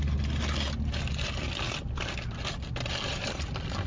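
Paper burger wrapper crinkling and rustling as it is handled and opened.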